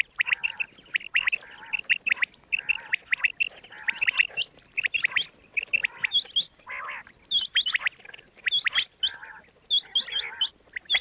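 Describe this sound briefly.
Quail calling: a dense, unbroken run of short chirping notes, many of them overlapping.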